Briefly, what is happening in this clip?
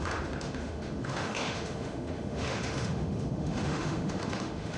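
Slow, irregular crunching footsteps of a group of coffin bearers marching on gravel, over a low steady outdoor rumble.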